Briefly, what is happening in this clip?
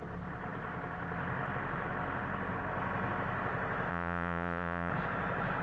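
Diesel engines of a Zetor 7245 tractor and a Scania lorry running together as the tractor tows the lorry stuck in mud.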